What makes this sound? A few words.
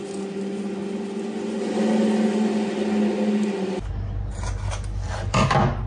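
scissors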